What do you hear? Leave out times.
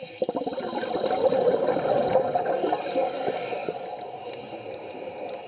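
Scuba diver's exhaled bubbles gurgling out of the regulator underwater.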